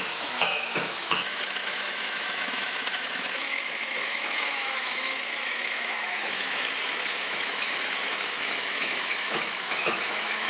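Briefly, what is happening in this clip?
Chainsaw cutting slots into a log, its motor pitch dipping and rising as the chain bites into the wood.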